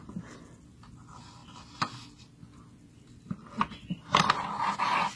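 Handling noises at a stopped mini sewing machine: a few sharp clicks and light knocks. Then a patch of rustling about four seconds in as the denim is drawn out from under the presser foot.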